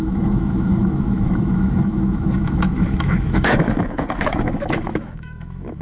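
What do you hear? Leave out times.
Dash-cam sound of cars on the road: engine and road noise with several sharp knocks and thuds, a short double beep.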